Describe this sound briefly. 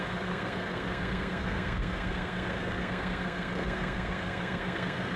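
JCB telehandler's diesel engine idling steadily.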